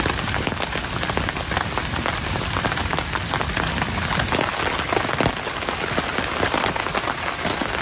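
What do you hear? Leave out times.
Steady rain falling.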